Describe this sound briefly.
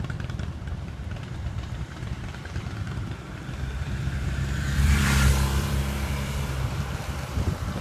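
Car and motorcycle engines running at low speed, a steady low rumble.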